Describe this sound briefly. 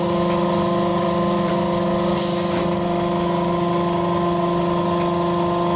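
Charcoal briquette extruder and cutting machine running with a steady electric hum.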